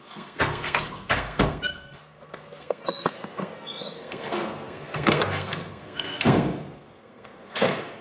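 Interior doors being pushed open and swinging shut, with short squeaks and a run of knocks and footsteps in between.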